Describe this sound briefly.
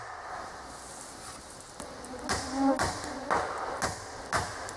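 Hammer driving nails into wooden boards.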